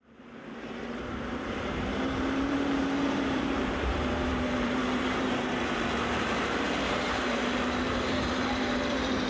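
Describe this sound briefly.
Engine of a heavy recovery machine running steadily as it lifts a crashed off-road buggy.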